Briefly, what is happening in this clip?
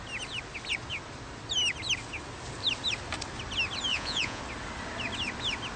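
Young chickens peeping as they forage: a steady run of short, high-pitched calls, each falling in pitch.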